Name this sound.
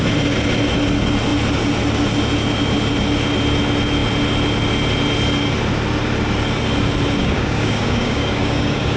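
tow truck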